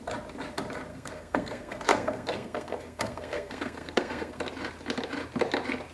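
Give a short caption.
Hose clamps on an intake pipe being tightened by hand with a small driver: irregular light clicks and taps of the tool on the clamp screws.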